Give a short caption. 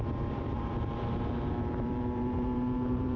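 Honda NSR 125's single-cylinder two-stroke engine running under way, its note climbing slowly and dropping back several times, with wind rushing over the microphone.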